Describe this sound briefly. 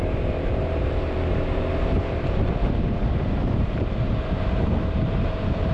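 Honda ADV 350 scooter's single-cylinder engine running while riding, with wind buffeting the microphone throughout.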